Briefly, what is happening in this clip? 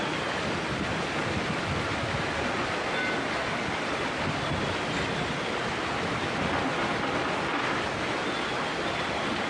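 Steady rush of running water.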